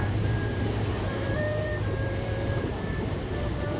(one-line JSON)
{"title": "Tamsui Dist., New Taipei City - On the river bank", "date": "2015-08-24 16:06:00", "description": "Tide, On the river bank, Erhu, Dogs barking\nZoom H2n MS+XY", "latitude": "25.17", "longitude": "121.43", "timezone": "Asia/Taipei"}